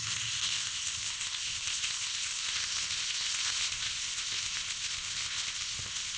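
Bacon frying in a small pan over campfire coals: a steady sizzling hiss with scattered small pops.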